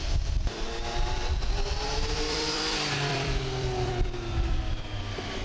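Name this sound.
motorcycle exhaust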